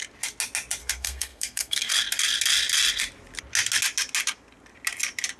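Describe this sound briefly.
Toy packaging being opened and handled: fast runs of small plastic clicks and crackles.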